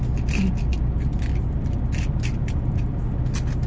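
Small metal enamel charms clicking and clinking against each other and the plastic as they are picked through and set into a compartment organizer box. Irregular light clicks over a steady low rumble.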